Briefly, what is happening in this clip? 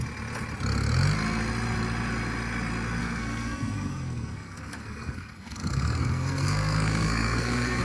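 Kubota M-series tractor's diesel engine running under load while it pulls a disc plough through the soil.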